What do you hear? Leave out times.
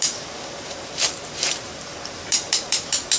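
Freshly fried oyster mushroom tempura crackling: scattered sharp, crisp clicks.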